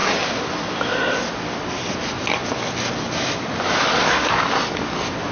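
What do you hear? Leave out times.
A cat rubbing its head and fur against a fabric catnip pillow and a ribbed doormat: faint scratchy rustling of fur on cloth and carpet.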